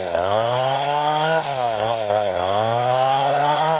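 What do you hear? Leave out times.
Stihl 070 chainsaw, a big single-cylinder two-stroke, cutting through a tree trunk.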